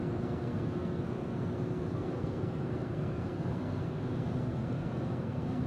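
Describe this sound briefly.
Jeep Cherokee's 2.2-litre Multijet four-cylinder turbodiesel at full throttle, heard from inside the cabin while accelerating hard at motorway speed.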